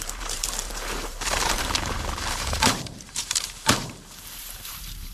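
Two shotgun shots about a second apart, fired at a covey of quail flushing from the brush.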